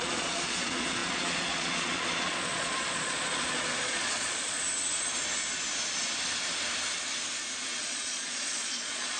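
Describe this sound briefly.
Passenger trains of double-deck regional coaches and Intercity coaches running past on the rails, with a steady rolling rattle of wheels on track.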